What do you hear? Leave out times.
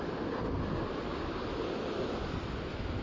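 Ocean surf washing and breaking on a sandy beach, with wind buffeting the microphone. The sound turns abruptly duller a few times.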